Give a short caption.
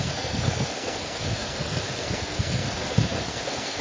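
Shallow stream running over stones.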